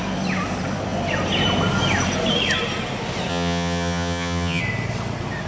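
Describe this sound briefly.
Outdoor ambience: several high calls, each sliding sharply down in pitch, over a steady low engine hum.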